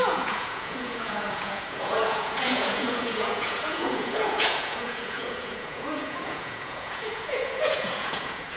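A dog giving a few short yips and barks over people's voices.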